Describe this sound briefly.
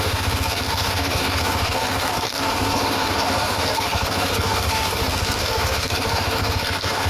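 Motorcycle engine running while the bike rides a dirt trail, with heavy road and wind noise at the handlebars.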